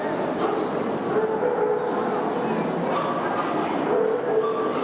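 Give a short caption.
Dogs barking and yipping over a steady background of crowd chatter.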